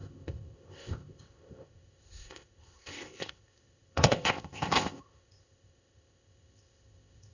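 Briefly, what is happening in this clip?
A steel mounting plate and bolts clinking, rattling and knocking against the vehicle's underbody as they are worked into place by hand. The sounds come in irregular bunches.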